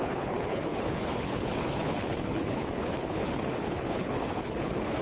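Steady rushing noise of a Eurostar EV97 ultralight in cruise flight, mostly airflow, with no distinct engine tone standing out.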